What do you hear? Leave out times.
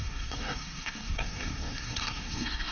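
Food sizzling in a pan as it is stirred, with several sharp clinks of the utensil against the pot.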